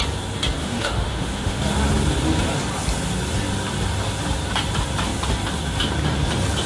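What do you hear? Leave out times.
Noodles frying in a wok over a charcoal fire: a steady sizzle, with the metal spatula scraping and striking the wok in several sharp clangs.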